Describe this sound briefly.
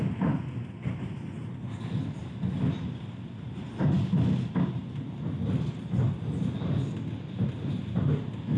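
ED4M electric multiple unit running between stops, heard from inside the carriage.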